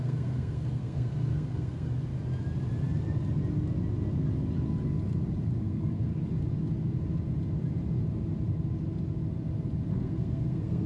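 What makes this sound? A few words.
jet engine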